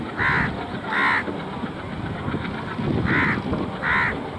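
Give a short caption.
Crows cawing repeatedly, in runs of two to six short calls, over the low steady rumble of an approaching ALCO WDG-3A diesel freight locomotive.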